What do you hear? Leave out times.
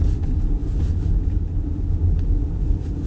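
Steady low rumble of a car driving slowly on a snow-packed road, heard from inside the cabin: engine and tyre noise, with a few faint knocks as it bumps across railroad tracks.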